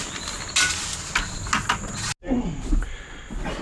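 Scuffs and a few sharp knocks of a person clambering through a crawl-space access opening and handling stacked plastic buckets. The sound cuts off suddenly a little past halfway, and faint scuffling follows.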